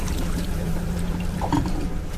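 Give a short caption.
Boat's Yanmar inboard engine running steadily at idle.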